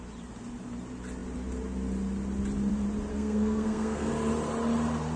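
A motor vehicle's engine running steadily, growing louder to a peak about four to five seconds in and then fading, as a vehicle passing by would.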